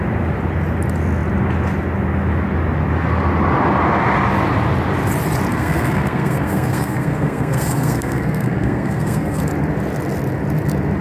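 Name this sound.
background hum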